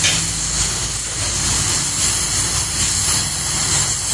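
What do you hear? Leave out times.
Oxy-fuel cutting torch hissing steadily as its oxygen jet cuts through thick steel plate.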